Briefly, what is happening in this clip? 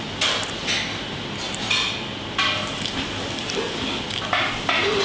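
Shell of a raw carabinero prawn being cracked and peeled apart by hand: short, irregular crackles and snaps over a steady background hum.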